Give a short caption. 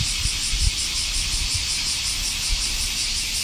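Cicadas singing in a dense, steady chorus: a high buzz with a fine, rapid pulse. Irregular low rumbling comes and goes underneath.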